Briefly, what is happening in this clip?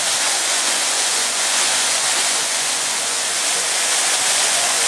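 Water pouring in sheets over the rims of a tiered fountain and splashing into its basin: a steady rush of falling water.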